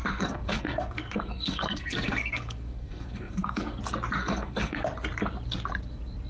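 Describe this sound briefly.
Small bucket tapping and scraping as wet concrete mix is poured into miniature column forms.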